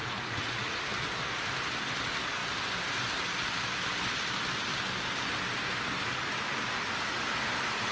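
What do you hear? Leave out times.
O gauge toy trains running on three-rail tinplate track.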